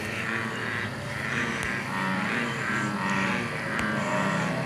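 A steady low mechanical hum, like a motor running, with a single sharp click about one and a half seconds in.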